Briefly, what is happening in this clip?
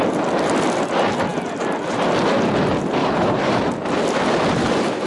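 Strong wind buffeting an outdoor camera microphone.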